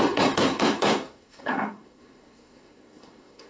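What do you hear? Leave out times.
Sharp tool taps on a stained-glass panel being leaded up at a wooden workbench.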